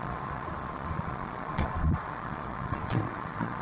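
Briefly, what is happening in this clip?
A few light metallic knocks and clicks, four in all, as the pliers holding the quenched carbon-steel blade bump against the steel ammo-can quench tank, over a faint steady background.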